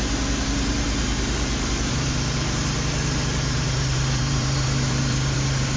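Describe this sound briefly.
The engine of a Wood-Mizer LT15 Wide band sawmill runs steadily.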